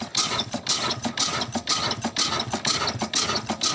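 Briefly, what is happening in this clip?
Old black 20 hp single-cylinder desi diesel engine with a large flywheel, just started.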